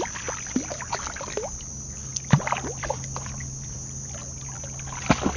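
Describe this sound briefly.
Jack Russell terrier splashing as it wades in and paddles through shallow lake water.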